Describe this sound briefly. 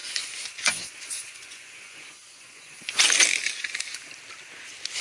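Rod and spinning reel handled during casting: a few sharp clicks.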